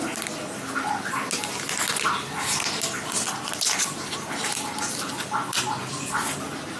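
Plastic protective seal film on a new smartphone being peeled off and crinkled: irregular crackles and small clicks, the sharpest about five and a half seconds in.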